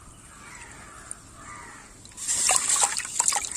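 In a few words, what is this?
water splashing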